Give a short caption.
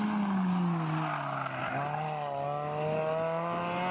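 Suzuki Swift rally car engine running at high revs on a gravel-dusted lane.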